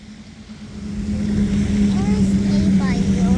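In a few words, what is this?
motorboat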